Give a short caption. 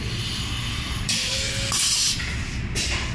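Several short bursts of compressed-air hiss over a low steady hum.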